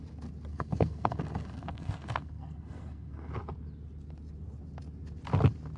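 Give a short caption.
Dry red sand-cement chunks crushed and crumbled by hand in a plastic tub.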